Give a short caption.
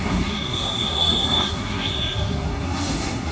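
Freight train of empty intermodal well cars rolling past: a steady rumble of wheels on rail, with short high-pitched wheel squeals that come and go at several pitches.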